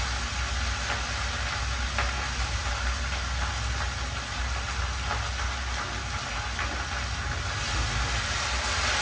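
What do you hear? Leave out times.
Shredded potato and radish frying in oil in a wok, with a steady sizzle and the light scrape of stirring.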